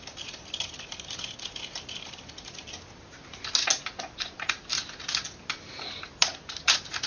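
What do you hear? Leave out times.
Socket ratchet wrench clicking in quick runs of rapid clicks.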